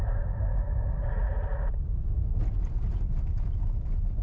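Heavy, steady low rumble of a moving vehicle heard from inside. A steady mid-range hum stops about two seconds in, followed by a run of light rattling clicks.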